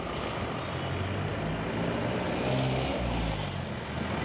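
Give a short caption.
Road traffic: a steady wash of vehicle engines passing close.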